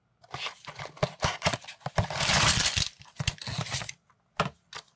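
A small cardboard toy box being opened and emptied: cardboard, paper and a plastic bag crinkling and rustling, with the loose plastic bricks in the bag clicking together. The rustle is densest about two to three seconds in, and there are two sharp clicks near the end.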